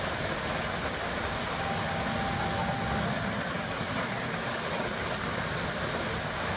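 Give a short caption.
Steady rushing and splashing of the Merlion fountain's large water jet pouring into the bay.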